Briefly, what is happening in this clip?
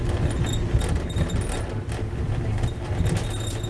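Wuppertal Schwebebahn suspension railway car running along its overhead rail, heard from inside the cabin: a steady low rumble with a constant hum and scattered light clicks.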